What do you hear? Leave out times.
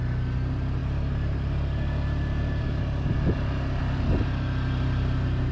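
Small moped engine running steadily while being ridden, heard close up from the rider's position.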